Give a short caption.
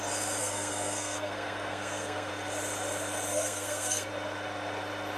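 Hand file chamfering and deburring the edge of a metal shaft spinning in a lathe: three scraping strokes over the steady hum of the running lathe.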